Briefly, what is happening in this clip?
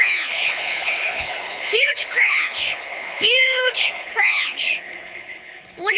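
A high-pitched voice talking in short bursts, the words unclear.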